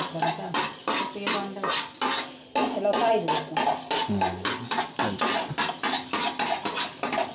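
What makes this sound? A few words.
stirring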